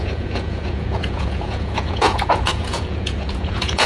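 A plastic straw being worked in a lidded plastic drinks cup: a scatter of clicks, knocks and scrapes from about halfway, loudest near the end.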